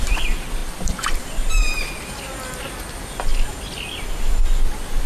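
Wind buffeting the microphone in gusts, with scattered short bird chirps and calls over it, one a drawn-out call with several overtones about one and a half seconds in, and a faint steady high insect-like whine.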